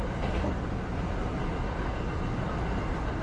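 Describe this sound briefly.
Electric commuter train running along the track, heard from inside the driver's cab: a steady rolling rumble of wheels on rails.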